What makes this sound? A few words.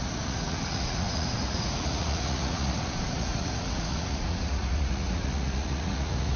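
bus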